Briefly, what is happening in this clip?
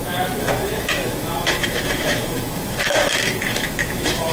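Scattered light clicks and taps from a small plastic toy gumball machine being handled and worked.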